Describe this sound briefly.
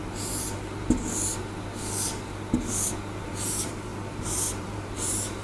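Marker pen drawing short strokes across a whiteboard.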